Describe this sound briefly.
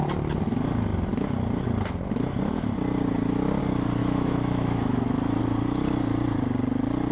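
KTM 450 EXC enduro motorcycle's single-cylinder four-stroke engine running throughout.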